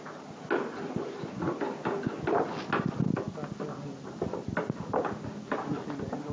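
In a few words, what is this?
cricket bat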